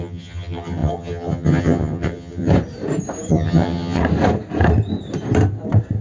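Handling noise of an electric kettle being readied: a run of clicks and knocks as the lid is shut and the kettle set down, the sharpest knock about two and a half seconds in, with a few short high squeaks.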